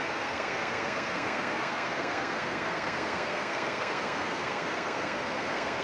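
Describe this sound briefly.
Mountain stream cascading over boulders, a steady rush of white water.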